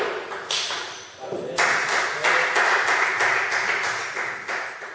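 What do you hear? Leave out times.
Table tennis ball clicking off the bats and the table in a short rally, with loud voices in the hall after the point.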